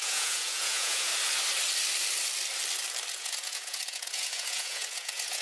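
Hundreds of small plastic beads pouring out of a toy microwave and spilling across a hard tabletop: a dense rattling cascade that begins suddenly and thins into many separate small clicks over the second half.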